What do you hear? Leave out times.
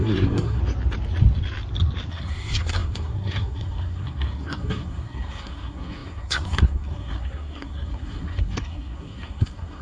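A person biting and chewing food close to the microphone, with scattered sharp clicks.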